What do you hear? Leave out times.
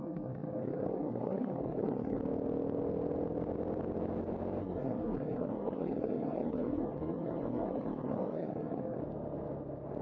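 KTM 350 EXC-F Six Days four-stroke single-cylinder dirt bike engine running on the move.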